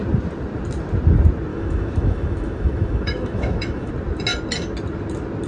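A metal spoon clinking against a glass plate a handful of times as lentil paste is scooped and spread onto leaves, the clearest clinks about three and a half and four and a half seconds in, over a low steady background hum.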